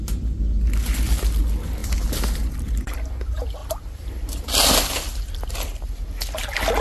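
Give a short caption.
A squirrel in a wire cage trap biting at the trap, a scatter of small clicks.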